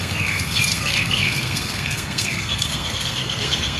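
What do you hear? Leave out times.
Birds chirping in short, high notes.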